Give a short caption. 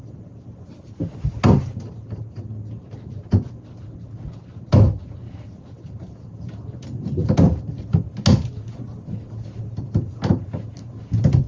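Curved wooden bed slats being handled and seated in their end holders on a bed frame: scattered light clicks and rattles.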